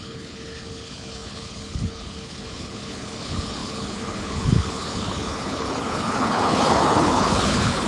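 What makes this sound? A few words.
jet airliner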